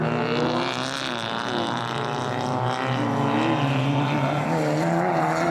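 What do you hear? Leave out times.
Engines of several banger-racing cars revving hard as they race round a dirt track. Several engine notes overlap, each rising and falling with the throttle and gear changes as the cars pass.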